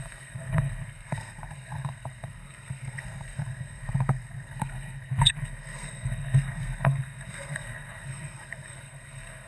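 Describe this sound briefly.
Sailboat under way.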